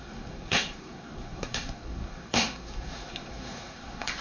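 Two sharp snaps about two seconds apart, with a few fainter clicks, as a small knife cuts the cardboard packaging on a metal mesh terrarium screen top.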